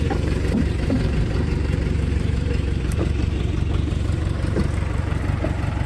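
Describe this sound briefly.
An engine running steadily, with a few light clicks over it.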